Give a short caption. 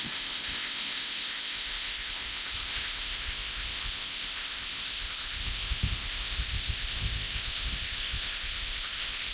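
Water of the Duwili Ella waterfall pouring and spraying past a rock overhang: a loud, steady hiss of falling water and drops striking rock.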